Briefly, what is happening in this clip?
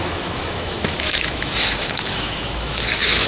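Dry leaf litter and twigs rustling and crackling in a few short bursts.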